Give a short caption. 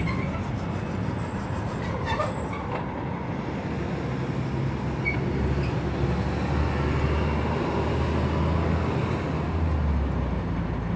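Heavy truck engine running steadily in street traffic.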